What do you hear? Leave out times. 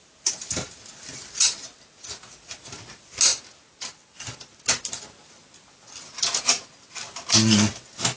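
Drive carriers being slid and clicked into the metal drive bays of an HP ProLiant Gen8 MicroServer: a scattered run of sharp clicks and clacks of plastic on metal, with short pauses between.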